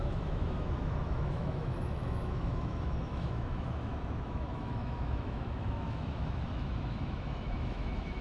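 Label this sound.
subway train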